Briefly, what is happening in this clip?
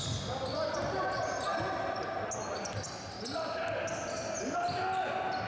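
Live basketball game sound in a reverberant sports hall: the ball bouncing on the hardwood court under players' shouts and crowd voices.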